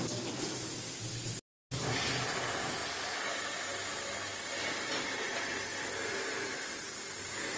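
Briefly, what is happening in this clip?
Water sprayed from a garden-hose nozzle onto the finned coil of a split air conditioner's indoor unit: a steady hiss with splashing.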